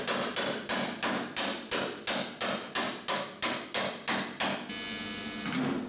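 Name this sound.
angle grinder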